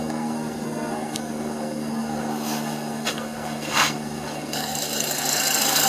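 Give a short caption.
Wood lathe motor humming.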